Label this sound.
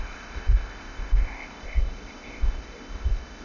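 footsteps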